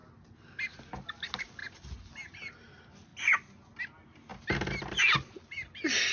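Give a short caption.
Young chickens making short clucks and calls, with a few scuffling knocks.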